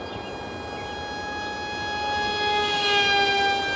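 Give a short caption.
8 mm direct-drive motor and propeller of an ultra micro RC foam jet whining steadily in flight.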